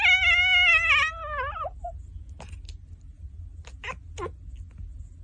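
A cat gives one long, loud meow that slides down in pitch and ends about one and a half seconds in, followed by a few short, softer sounds.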